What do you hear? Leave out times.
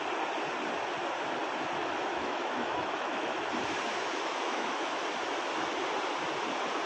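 River water pouring over a concrete weir and churning at its foot: a steady, even rush of falling water.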